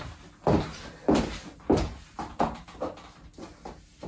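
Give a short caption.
High-heeled shoes stepping on a wooden floor.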